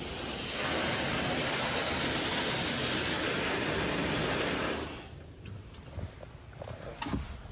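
Wash World Razor touchless car wash spraying spot-free rinse water over a truck: a steady hiss of spray for about five seconds that then cuts off. A few light knocks follow, with one sharp knock near the end.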